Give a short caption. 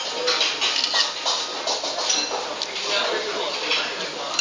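Restaurant clatter: plates, bowls and cutlery clinking and knocking in many short sharp clicks.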